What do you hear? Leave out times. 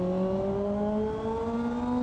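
Kawasaki ZX-25R's inline-four engine revving under way, its pitch rising and falling with the throttle.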